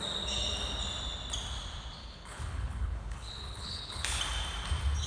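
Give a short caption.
Table tennis rallies: the ball clicking off the bats and the table in quick succession, each hit with a short high ping, in runs separated by pauses between points, with footsteps thudding on a wooden gym floor.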